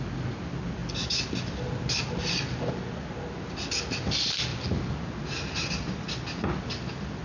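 Felt-tip marker writing on paper: short scratchy strokes in little clusters as each letter is drawn, with one light knock about two-thirds through. A faint steady low hum lies underneath.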